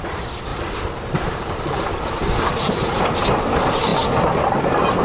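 Ivatt Class 2MT 2-6-2T steam tank locomotive 41298 and its carriages running past, growing steadily louder as the train approaches, with scattered sharp knocks.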